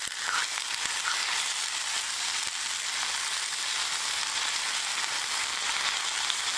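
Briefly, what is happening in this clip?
Wagyu steak, asparagus and garlic frying in oil in a cast-iron skillet.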